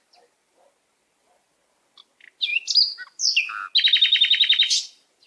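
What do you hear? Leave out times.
A songbird singing.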